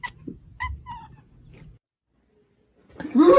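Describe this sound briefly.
Cats meowing.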